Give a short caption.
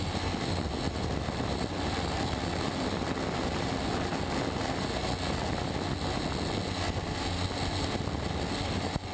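T580 quadcopter's electric motors and propellers buzzing steadily in flight, heard close up from the camera mounted on its frame. The loudness dips briefly a few times.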